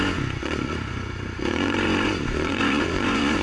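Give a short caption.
Honda TRX450R sport quad's single-cylinder four-stroke engine.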